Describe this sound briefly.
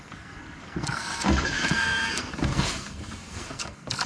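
Handling noise from fishing on a boat deck: scattered knocks and clicks of the rod and gear.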